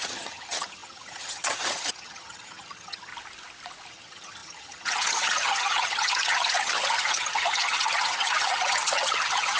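Shallow stream rushing over rocks, coming in suddenly about halfway through and cutting off abruptly just before the end. Before it there are only a few faint clicks.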